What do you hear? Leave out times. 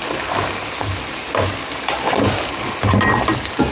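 Crab pieces frying in a non-stick pan, a steady sizzle, with a wooden spatula and tongs knocking and scraping against the pan and the shells about half a dozen times.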